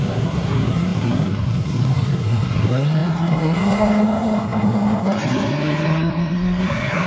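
Several wreck-race cars' engines revving hard on a muddy dirt track, their pitch climbing and falling as they accelerate and lift off, with more than one engine heard at once.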